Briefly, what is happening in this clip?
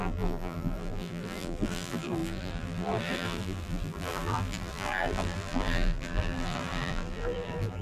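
Wind buffeting the microphone in a steady low rumble, with a few short knocks and clinks from the anchor chain and gear being handled on the boat, and faint, indistinct voices.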